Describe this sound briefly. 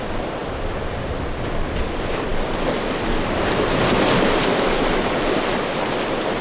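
Sea waves washing onto a stony shore: a steady wash of surf.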